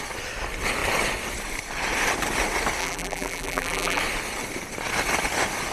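Skis hissing over packed, groomed snow through a run of turns, swelling and fading about every second and a half, with wind rumbling on the microphone.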